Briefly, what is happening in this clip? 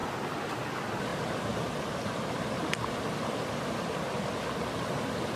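Steady rushing of a mountain stream, with a few faint sharp clicks now and then.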